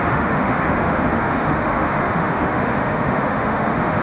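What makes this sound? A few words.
train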